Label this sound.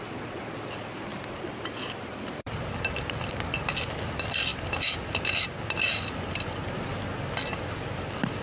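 frying pan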